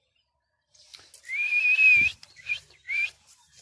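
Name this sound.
whistle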